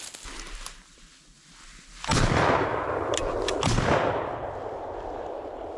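Two shotgun shots about a second and a half apart, fired at a woodcock flying overhead. Each shot echoes and rolls away through the forest, and two smaller sharp clicks fall between them.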